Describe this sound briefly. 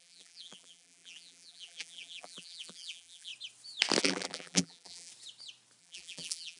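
A brood of chicks about three and a half weeks old peeping almost without pause, in short, high, falling chirps.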